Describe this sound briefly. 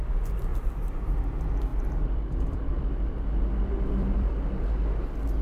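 Steady road and engine rumble heard inside a Tata Tiago hatchback's cabin while it drives along a highway, strongest in the deep bass and unchanging throughout.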